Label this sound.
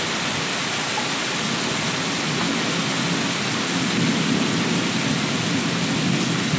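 thunderstorm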